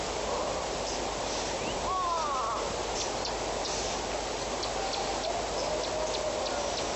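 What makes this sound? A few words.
animal call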